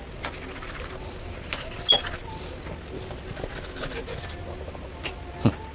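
Fillet knife working on a rainbow trout fillet against a plastic cutting board: scattered faint clicks and scrapes, with one sharp click about two seconds in and a dull knock near the end.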